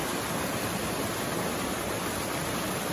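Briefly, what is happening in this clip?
A river flowing, an unbroken steady rush of water.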